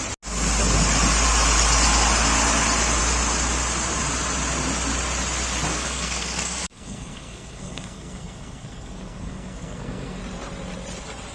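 A heavy salt-spreader truck's diesel engine running close by, a deep steady sound under a broad hiss, for about six seconds. It cuts off abruptly, and quieter steady traffic noise follows.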